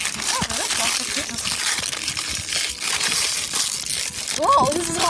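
Foil blind-bag packaging crinkling as hands squeeze and tug at it, the bag not giving way. A short voice, like a laugh, comes in near the end.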